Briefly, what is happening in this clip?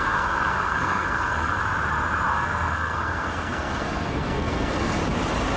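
UK emergency vehicle sirens.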